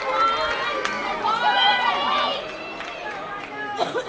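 Ballpark ambience at a baseball game: several distant voices of players and spectators calling and chattering over each other, faint against the open-air background.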